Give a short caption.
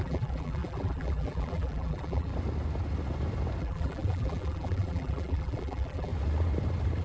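Wind buffeting the microphone over a steady low rumble of a moving vehicle travelling along a brick-paved road.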